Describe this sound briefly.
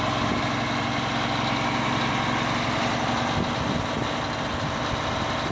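Mack E6 11-litre inline-six diesel of a 1986 Mack R688ST dump truck running while the single-ram hydraulic hoist raises the steel dump bed.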